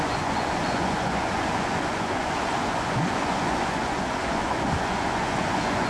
burg/wupper: ufer der wupper - the city, the country & me: alongside the wupper river
the city, the country & me: october 15, 2011
Solingen, Germany, 15 October 2011